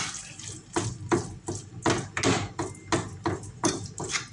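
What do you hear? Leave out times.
Wooden spatula stirring and scraping through a frying pan of spinach and cottage cheese, mashing the cheese in.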